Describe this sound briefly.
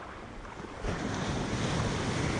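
Small surf waves washing over a sandy beach, with wind buffeting the microphone.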